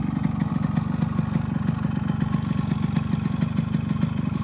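Yamaha RX-100's two-stroke single-cylinder engine idling steadily.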